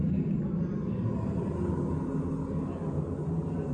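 A steady low rumble of ambient noise inside a themed cave-like queue, with no distinct events.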